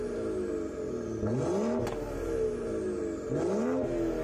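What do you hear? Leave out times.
BMW 540i xDrive (G30) 3.0-litre turbocharged inline-six revved repeatedly through an aftermarket valved exhaust with the valves open.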